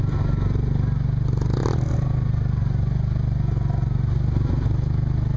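Yamaha Rhino side-by-side's engine running steadily while driving through shallow floodwater, with a short burst of noise about one and a half seconds in.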